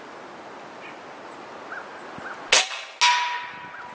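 A single shot from a Snowpeak M60B .357 (9 mm) big-bore PCP air rifle about two and a half seconds in: one sharp crack, followed about half a second later by a fainter hit with a ringing tone that dies away over about a second.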